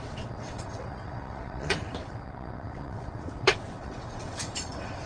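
A few sharp clinks and knocks of tools and metal parts being handled in a car's engine bay during an engine swap, the loudest about one and a half and three and a half seconds in, over a steady low background noise.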